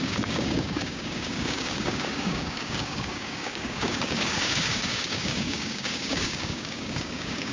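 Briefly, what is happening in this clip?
Wind buffeting the microphone as a mountain bike rolls along a dirt trail, with scattered clicks and rattles from the bike.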